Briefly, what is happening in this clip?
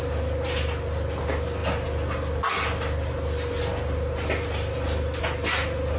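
Scattered knocks and clicks of kitchen handling at a worktop, items and cupboard doors being moved during food preparation.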